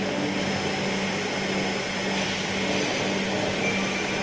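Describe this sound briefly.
Steady hum of factory machinery: a constant low drone under an even hiss, unchanging throughout.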